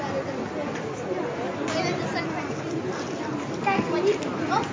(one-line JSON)
{"title": "Paris, France - The restaurants street", "date": "2019-01-02 17:00:00", "description": "Traveling through Paris, we made a walk into the Huchette street. It's full of tourists. Every restaurant is a tourist trap. Trafic noise into the rue Saint-Jacques, tourists talking into the rue de la Huchette, some scammers saying they are the best restaurant and at the end, trafic noise of the Boulevard Saint-Michel.", "latitude": "48.85", "longitude": "2.35", "altitude": "35", "timezone": "GMT+1"}